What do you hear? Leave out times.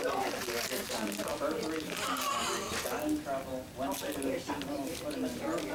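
Voices chattering without clear words, mostly a young child's babble, with wrapping paper crinkling and tearing under small hands.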